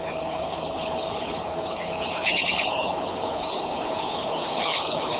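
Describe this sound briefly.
Birds chirping and calling in short scattered bursts and brief trills, over a steady outdoor hiss and a faint constant hum.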